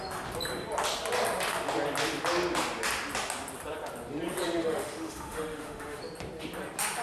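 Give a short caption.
Table tennis rallies: a ball clicking off bats and bouncing on the table again and again, each hit with a short high ping, in a reverberant hall.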